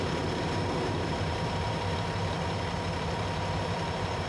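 Norfolk Southern diesel-electric locomotive's engine running with a steady low rumble, and a faint steady whine above it.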